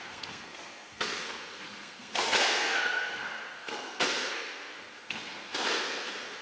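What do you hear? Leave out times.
Squash rally.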